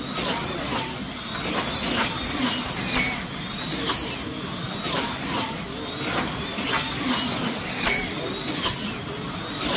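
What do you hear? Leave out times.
Electric slot cars racing past on a multi-lane banked track.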